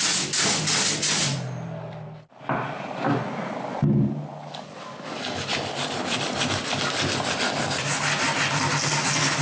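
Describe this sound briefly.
Aerosol spray paint hissing: one long steady pass.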